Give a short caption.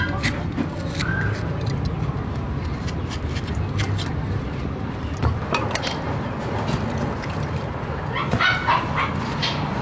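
Domestic fowl calling now and then in short honks and clucks, with a few sharp knocks of a knife on a wooden cutting board.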